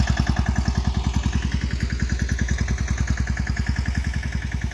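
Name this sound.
tractor engine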